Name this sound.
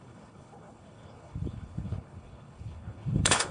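BB pistol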